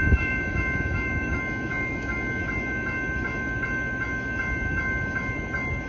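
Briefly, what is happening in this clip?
Fast BNSF double-stack container train passing a grade crossing.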